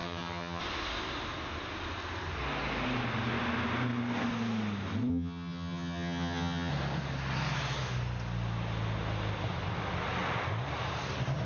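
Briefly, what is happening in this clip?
Cars pulling away past the roadside one after another, engines accelerating under a concrete road bridge.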